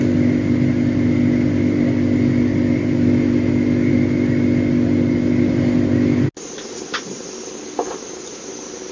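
A steady low mechanical hum with a faint higher tone stops abruptly about two-thirds of the way through. After that there is only faint room tone with a thin high whine and a couple of soft clicks.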